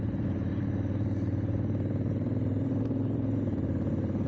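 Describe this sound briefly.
Honda Africa Twin's parallel-twin engine running under way, with wind and road noise. The engine note rises slightly.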